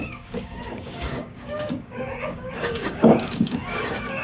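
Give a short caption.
Many faint, high squeaks of newborn golden retriever puppies, over small clicks and scrapes of a metal pick prying rollers out of an Epson R2400 printer.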